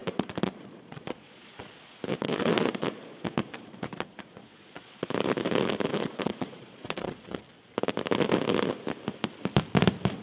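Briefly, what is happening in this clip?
Senatore Fireworks display.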